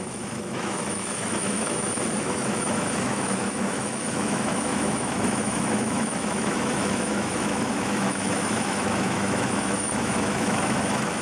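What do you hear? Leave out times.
Rescue helicopter hovering close by during a winch operation.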